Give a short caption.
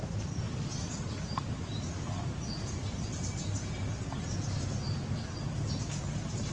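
Outdoor ambience of small birds chirping over and over against a steady low background rumble.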